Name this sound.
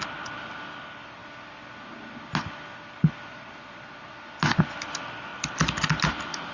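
computer keyboard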